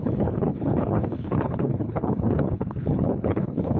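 Wind buffeting the microphone through an open window of a moving vehicle, over the vehicle's running noise: a loud, uneven rumble.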